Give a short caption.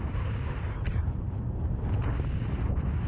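Wind buffeting a helmet-mounted camera's microphone at speed, a loud steady rumble, with the hiss of ski edges carving over hard-packed snow swelling and fading with each turn.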